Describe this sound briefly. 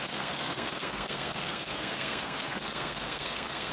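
Heavy rain pouring down, a dense steady hiss of drops hitting the ground.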